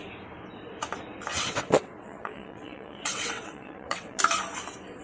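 A steel spoon scrapes gram flour out of a small steel bowl into a larger steel bowl. It makes a few short scrapes and light metal clicks.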